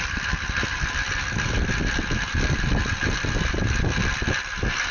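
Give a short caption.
Long-arm paddlewheel aerator running: the paddles churn and splash the pond water while the electric motor and gearbox give a steady whine.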